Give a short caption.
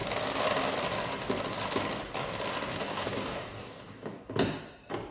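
Electric hand mixer running, its beaters churning butter and sugar in a glass bowl.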